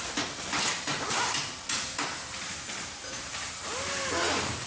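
Factory floor ambience: a steady mechanical hum of machinery, with a run of sharp clanks and knocks in the first two seconds or so and a short wavering tone about four seconds in.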